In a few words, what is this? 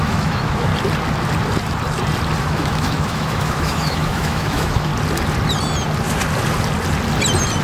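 outdoor ambience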